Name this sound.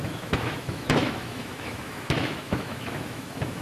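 fireworks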